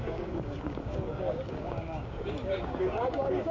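Indistinct shouts and calls of football players during open play, over a low rumble, with a sharp knock near the end.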